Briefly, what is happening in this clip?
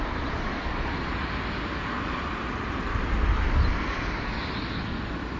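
Jet engines of a taxiing Airbus A340-300.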